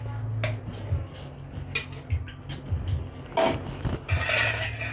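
Steel cooking utensils clinking and scraping against a steel pot as cooked rice is ladled over marinated chicken, with a sharp clink about three and a half seconds in and a short rustling scrape of rice just after. A low steady hum runs underneath.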